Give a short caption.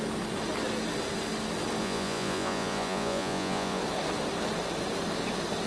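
Steady, engine-like hum of machinery running, with faint voices and small knocks now and then.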